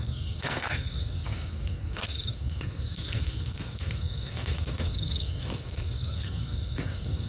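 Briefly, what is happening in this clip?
Night insects calling: a steady high-pitched drone with a rapid pulsing chirp just below it. Scattered short sharp clicks and crackles sound over it, a few louder ones among them.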